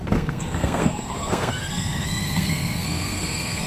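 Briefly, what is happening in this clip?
Blade 300X RC helicopter's 440H brushless electric motor and rotor head spooling up.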